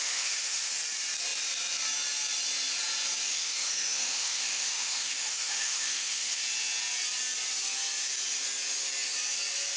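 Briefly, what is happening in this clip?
Angle grinder with a cutting disc cutting through 10 mm thick stainless steel plate: a loud, steady grinding that starts suddenly, with a thin high whine running through it.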